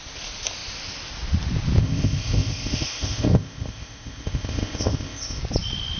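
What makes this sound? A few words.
footsteps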